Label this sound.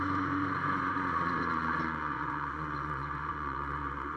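stock car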